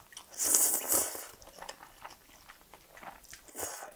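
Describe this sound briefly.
Eating a bowl of kimchi bibim guksu, spicy cold noodles.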